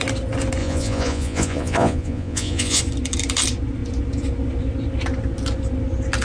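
Small items and packaging being handled: scattered light clicks, taps and rustles, the loudest click about one and a half seconds in.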